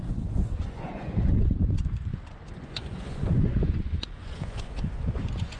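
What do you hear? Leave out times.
Wind buffeting the microphone in uneven gusts, a low rumble that swells and eases, with a few light clicks from handling.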